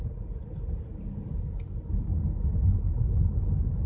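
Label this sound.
car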